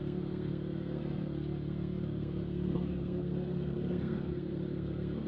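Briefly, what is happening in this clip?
Motorcycle engine running steadily while riding at an even pace, heard from on the bike, with road noise.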